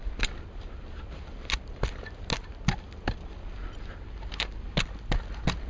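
A screw-in metal tree step being twisted by hand into a tree trunk, giving about a dozen sharp cracks and clicks at irregular intervals as its threads bite into the bark and wood, with a short pause about halfway through.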